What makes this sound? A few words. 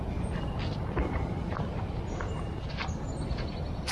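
songbird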